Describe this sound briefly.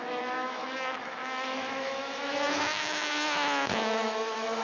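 Panoz LMP07 prototype's Mugen 4.0-litre V8 racing engine at speed, heard in several passes: the engine note climbs under acceleration and falls away as the car goes by.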